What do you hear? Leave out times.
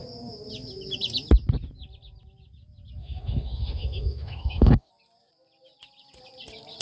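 Bangkok gamecocks clucking softly in their coop over a steady high-pitched buzz.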